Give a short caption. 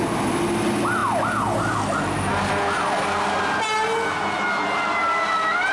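Fire engine responding in traffic.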